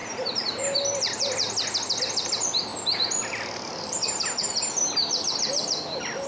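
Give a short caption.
Dawn birdsong.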